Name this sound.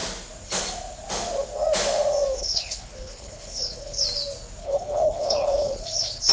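dove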